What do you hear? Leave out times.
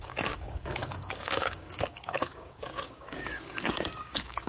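Kangal dog gnawing on a raw skinned leg bone, with irregular sharp crunches and cracks of teeth on bone and meat throughout.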